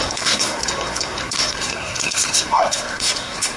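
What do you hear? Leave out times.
Quick footsteps and sharp taps on a hard floor.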